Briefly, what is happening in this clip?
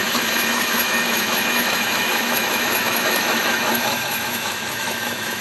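Electric meat grinder running, its auger crushing whole green grapes and forcing the pulp through the perforated plate, a steady motor sound mixed with a dense crackle.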